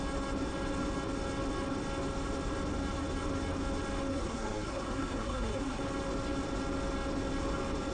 Březno, Czech Republic - Nástup mine - Hum of a shut down excavator
Although this excavator was not operating it still hums in readiness. when working this machine is removing the top soil to expose the coal seam many meters below the surface.
23 August 2012, 11:08